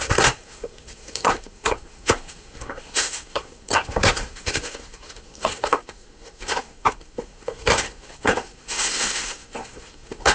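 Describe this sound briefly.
Kitchen knife cutting raw chicken on a wooden cutting board: faint, irregular taps and scrapes of the blade against the board.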